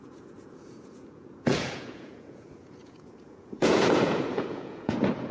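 Fireworks exploding: three sharp bangs, the first about one and a half seconds in, the second and loudest two seconds later, and a third about a second after that. Each dies away in echoes.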